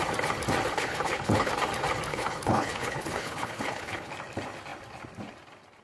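Homemade single-cylinder spark-ignition mini engine, built around a jeep brake wheel cylinder and driving a large flywheel, running: a steady mechanical clatter with a heavier firing thump about once a second, fading away near the end.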